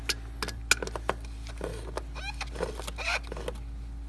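Wrench on a Duramax fuel filter as it is snugged up: a few irregular sharp clicks and knocks of metal, most of them in the first couple of seconds, over a steady low hum.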